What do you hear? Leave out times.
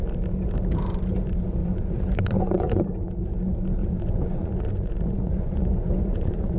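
Steady, loud riding noise of a cyclocross bike: tyre and drivetrain rumble over rough ground with wind on the microphone.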